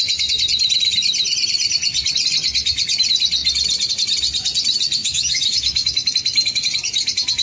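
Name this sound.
lovebird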